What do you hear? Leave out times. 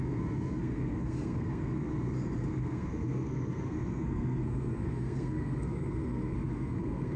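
Steady low rumble of a jet airliner's engines and airflow heard inside the passenger cabin during descent, with a faint steady hum on top.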